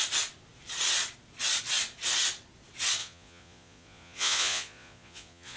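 A can of Oribe wave and shine spray being sprayed onto hair in short hissing bursts, about eight of them over the first five seconds, the one near the end the longest.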